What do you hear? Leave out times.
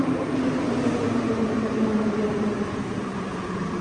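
Subway train approaching through the tunnel and pulling into the station.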